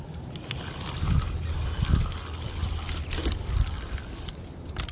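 Wind buffeting the microphone as a strong, uneven low rumble, with a few short sharp clicks from hands handling a fishing rod's reel and line.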